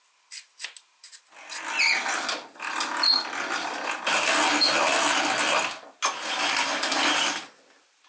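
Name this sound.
drill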